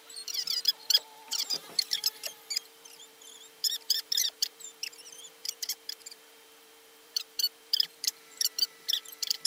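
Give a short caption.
Irregular small clicks and ticks in quick bursts.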